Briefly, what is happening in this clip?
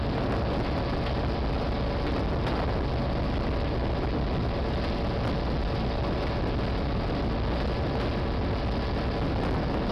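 Diesel locomotive No. 710 running steadily as it travels down the track, a loud continuous engine drone with wind buffeting the microphone.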